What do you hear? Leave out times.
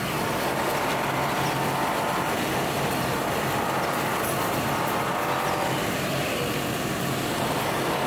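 Steady road-traffic noise with a low engine hum.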